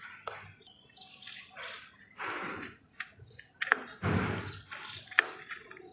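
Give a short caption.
Fingers kneading soft flour dough in a small steel bowl: faint, irregular squishes and rustles.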